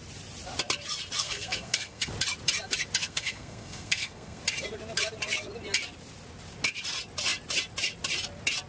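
Metal ladle and spatula clanking and scraping against an iron wok as noodles are stir-fried, with rapid, irregular strikes several times a second over the sizzle of the frying food.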